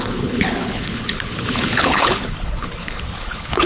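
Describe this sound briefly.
Wind on the microphone and water moving around a fishing kayak, with a few sharp handling clicks and knocks.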